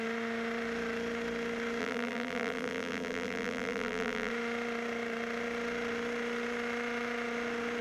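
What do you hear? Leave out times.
Small electric motor and gears of a Tamiya model car whining steadily at speed, heard from a camera riding on the car, over a hiss of noise.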